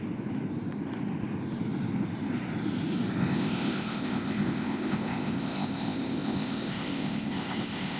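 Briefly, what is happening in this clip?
Dredged silt slurry gushing out of a discharge pipe and splashing into a stream.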